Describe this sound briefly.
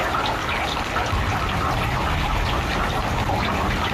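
Steady rain falling and dripping.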